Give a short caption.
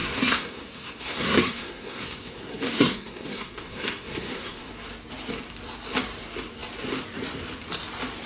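Crushed ice being bitten and chewed: dense, irregular crunching and crackling, with clinks and scrapes of a metal spoon in a steel pot.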